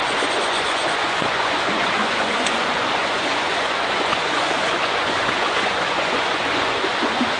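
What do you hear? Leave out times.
Small river flowing steadily with an even rushing of water. A few light clicks stand out.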